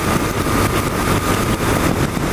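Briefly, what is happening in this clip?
1997 BMW R1100RT's boxer twin engine running steadily while riding at road speed, with wind and road noise.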